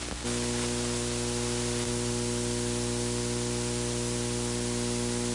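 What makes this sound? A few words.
mains hum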